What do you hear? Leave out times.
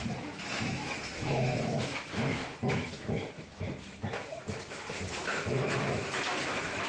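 Two Rottweilers growling and snarling as they tug and fight over a motorcycle tyre.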